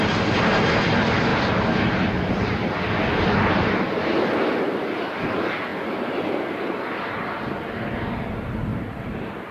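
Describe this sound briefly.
Boeing 737 airliner taking off.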